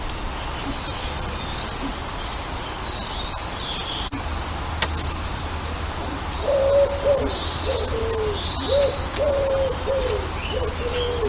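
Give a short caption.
Birds calling.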